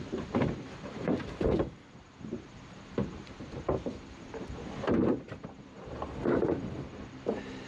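A series of irregular knocks and scuffs, about nine in all, the loudest about five seconds in.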